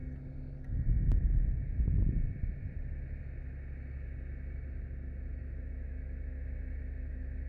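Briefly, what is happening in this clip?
Fire truck aerial ladder's hydraulics working as the ladder is raised and rotated: a steady mechanical drone with a high whine.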